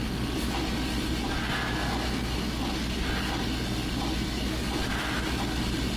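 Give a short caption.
Sci-fi space station repair bay ambience, heard close.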